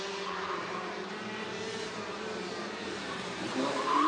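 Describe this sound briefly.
Several two-stroke racing kart engines running hard on track, their pitches overlapping and rising and falling as the karts accelerate, brake and pass.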